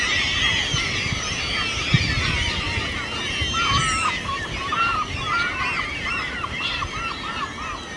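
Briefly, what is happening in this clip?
A large flock of gulls calling all at once, a dense chorus of overlapping cries.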